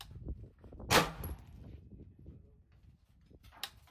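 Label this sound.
rifle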